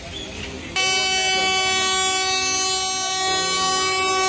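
Train horn: an Indian Railways locomotive's air horn sounding one long steady blast that starts about a second in, over crowd voices.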